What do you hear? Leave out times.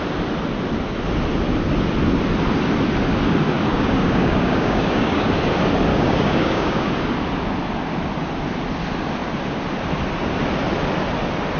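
Indian Ocean surf breaking and washing up a sandy beach on an incoming tide.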